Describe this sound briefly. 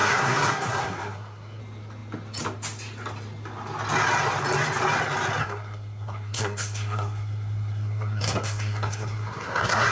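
Bar-top bottle corking machine running: a steady motor hum from its drive.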